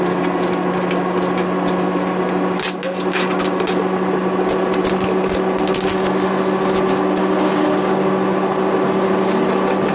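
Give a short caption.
Kitchen knife slicing and chopping tomato and red onion on a plastic cutting board: irregular quick taps and clicks of the blade striking the board.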